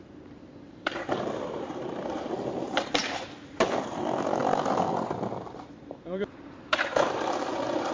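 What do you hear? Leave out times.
Skateboard wheels rolling over paving, with the sharp knocks of the board popping and landing, in several separate takes that cut in and out abruptly.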